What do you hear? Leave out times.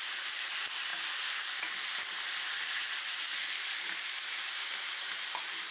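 Diced lamb frying in hot oil in a pan, with a steady sizzle, while a wooden spatula stirs it and taps the pan lightly now and then.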